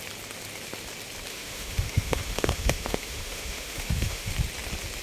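Steady rain hiss with individual raindrops tapping and thudding close by. The drops come thicker from about one and a half seconds in.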